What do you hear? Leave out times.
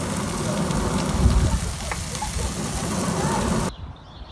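Chicken in a marinade sizzling on a grill.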